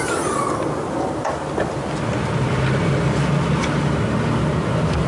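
Low, steady hum of road traffic in street ambience, growing slightly louder partway through, with a single sharp click about a second in.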